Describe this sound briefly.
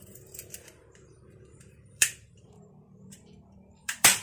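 Hand staple gun firing staples through speaker grille cloth into the frame.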